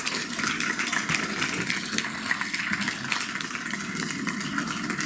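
Audience applauding: steady, dense clapping from a seated crowd, cut off abruptly just before the end.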